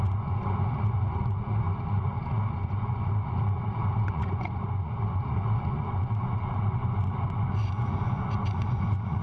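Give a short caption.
Steady rush of wind over the microphone of a camera mounted on a moving road bike, mixed with the rolling noise of bicycle tyres on asphalt, with a few light clicks.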